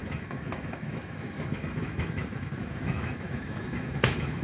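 A steady low rumble of kitchen background noise, with faint clicks of a metal teaspoon against a plastic seasoning shaker and one sharper click about four seconds in.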